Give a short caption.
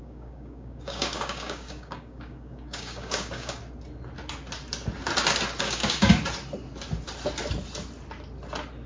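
Kitchen handling sounds while assembling a macaroni and cheese dish.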